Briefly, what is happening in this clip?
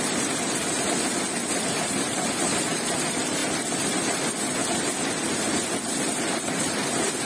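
Projectile (shuttleless) looms running in a weaving shed: a loud, dense, steady mechanical din with no separate beats standing out.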